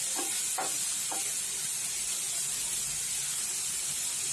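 Prawns sizzling in oil in a non-stick frying pan, with three short scrapes of a spatula stirring them in the first second and a half, then a steady sizzle. The prawns are near the end of frying, the water they released drying off.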